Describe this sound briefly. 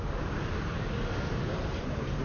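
Street traffic rumbling steadily.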